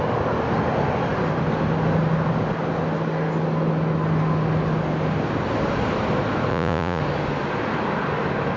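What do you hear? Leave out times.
Jet airliner engines running, a dense steady noise with a low hum under it.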